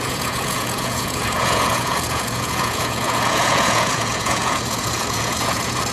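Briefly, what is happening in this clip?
Oxy-acetylene brazing torch flame hissing steadily while silver solder is melted around a copper joint on a filter drier. A steady low hum runs underneath.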